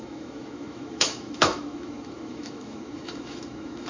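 Two sharp plastic clacks about half a second apart, a little over a second in, followed by a few faint ticks: hard plastic action figures knocking together as they are played with.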